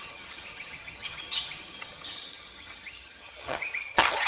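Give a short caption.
Forest ambience full of short bird chirps and calls.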